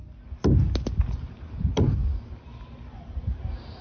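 Two sharp thumps about a second and a half apart, with a few lighter knocks between them.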